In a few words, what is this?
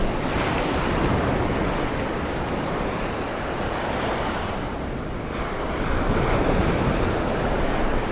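ocean waves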